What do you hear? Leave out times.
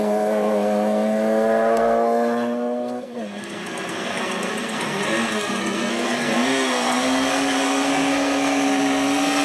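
Slalom race car, a small hatchback, with its engine revving hard as it threads the cones: the pitch climbs and drops again and again as the driver lifts off and changes gear.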